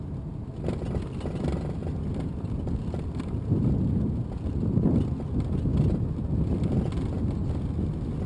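Rumble of a small battery-powered fire-engine replica rolling along an asphalt lane: tyre and road noise mixed with wind buffeting the microphone, with no clear motor whine. A few light knocks come about a second in.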